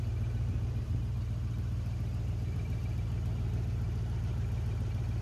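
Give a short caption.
1975 Ford F750 fire truck's 391 V8 engine idling steadily, heard up close under the open hood.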